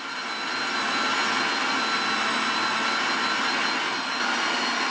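Electric meat mincer's motor running as it grinds chunks of pork, a steady whine and hum that builds over the first second and winds down with a falling pitch at the very end as it is switched off.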